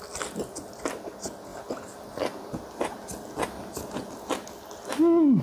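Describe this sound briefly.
Close-miked chewing of fermented fish with raw chillies and garlic: a steady run of sharp, wet crunches and bites.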